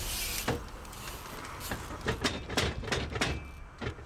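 Bike tyres rolling on skatepark concrete, then a quick run of sharp knocks and clatters from the bike and its tyres hitting the concrete, from about two seconds in.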